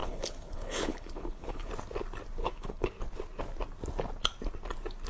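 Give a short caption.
A person biting and chewing soup-soaked fried tofu skin, with many irregular sharp clicks of mouth and food sounds throughout.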